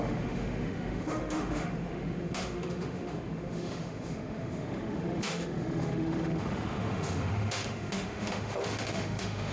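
Small stainless-steel soan papdi moulds clinking against each other and the steel tray as they are handled, in scattered sharp knocks a second or so apart, over a steady low hum.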